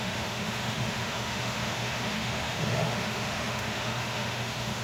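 Pan of sautéed pork and pork intestines sizzling steadily as coconut milk (the second extract) goes in.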